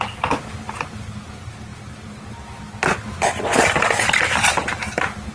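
Handling of a cardboard product box: scattered clicks and taps, then a busier stretch of rustling and clicking about two and a half to four and a half seconds in as the box insert is opened and a small cable is taken out.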